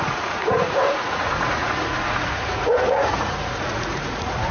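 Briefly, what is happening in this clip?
A dog barking: a quick run of four short barks.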